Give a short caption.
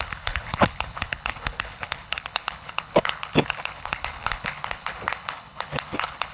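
Fingernails tapping and scratching on a small metal Vaseline Lip Therapy tin held close to the microphone: a quick, uneven run of small clicks.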